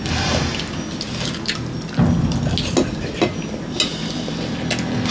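Metal forks tapping and scraping on a plate and a bowl while eating, with a handful of separate sharp clinks.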